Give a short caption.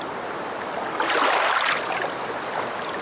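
Swishing noise in about six uneven surges, from a handheld camera being swung and brushed through tall grass and undergrowth on the move.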